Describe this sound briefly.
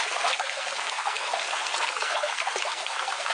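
Brook water babbling steadily, a dense patter of small splashes with no lull.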